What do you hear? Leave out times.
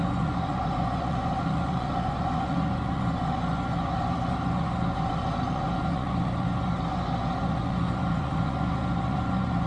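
John Deere 6330 tractor's diesel engine running steadily while its hydraulic boom mower arm is moved.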